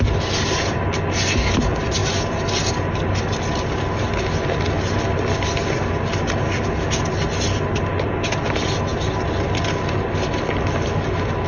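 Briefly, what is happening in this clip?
Fingers rubbing and crumbling powdery blue reformed chalk in a plastic tub, a soft continuous grainy rustle.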